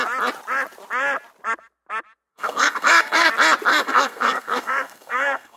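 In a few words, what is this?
duck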